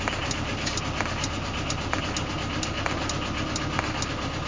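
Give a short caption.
Chinese 8 kW diesel air heater running: a steady rumble from its combustion fan and burner, with regular ticking typical of its fuel dosing pump.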